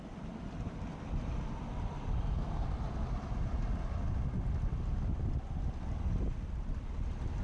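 Storm wind buffeting the microphone: a loud, uneven low rumble with a rushing hiss that swells and eases in gusts.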